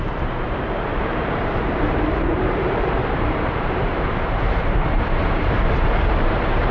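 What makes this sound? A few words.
jet engine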